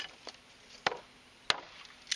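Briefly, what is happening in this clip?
A Brightleaf chopper, a large knife with a 13.5-inch blade, chopping through small-diameter dry, hard, dead sticks laid on a wooden block: a long run of sharp chops and cracks at uneven intervals, some in quick clusters.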